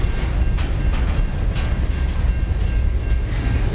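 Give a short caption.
Freight train of covered hoppers and tank cars rolling past: a steady low rumble of wheels on rail, with a few sharp clicks.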